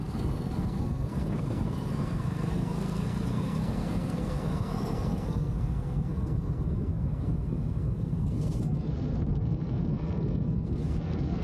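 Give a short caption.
Ducati DesertX's 937 cc Testastretta V-twin engine running as the bike rides along a dirt track, with wind rushing over the microphone.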